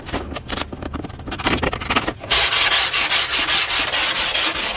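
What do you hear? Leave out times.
Sheets of depron foam rubbing and scraping as they are handled and fitted.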